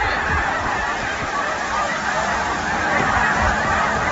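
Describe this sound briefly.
A large flock of snow geese calling in flight: a dense, continuous chorus of many overlapping honks.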